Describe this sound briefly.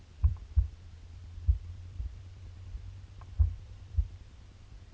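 Samsung laptop touchpad being clicked and tapped while a CAD model is rotated on screen. It gives irregular dull low thumps, some with a faint sharp click, about eight in all, over a low hum.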